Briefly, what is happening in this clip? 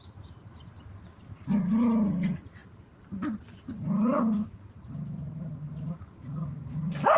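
Cocker spaniel mother and her puppies growling at each other in play, in short bursts repeated over and over, with a few louder growls.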